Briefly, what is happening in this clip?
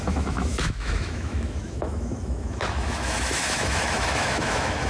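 A ground firework going off.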